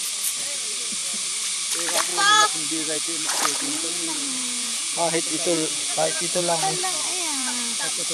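People talking, with a steady hiss of shallow river water running behind them.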